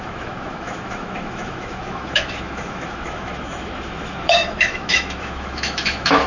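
Metal spoon and steel kitchenware clinking: one sharp clink about two seconds in, then a quick run of five or six clinks near the end.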